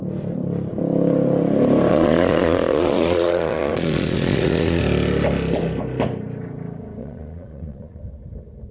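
Coleman CT100U mini bike's Hemi 212 single-cylinder engine with an aftermarket pipe running hard as it comes past, then a few sharp pops, like a .22 going off, as the throttle is let off about two-thirds of the way in. These are backfires on deceleration, which the rider puts down to the pipe's baffle. The engine note then fades away.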